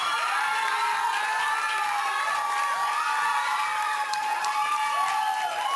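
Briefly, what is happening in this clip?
Audience cheering and screaming in many high-pitched voices, loud and unbroken, cheering for a contestant just named in the results.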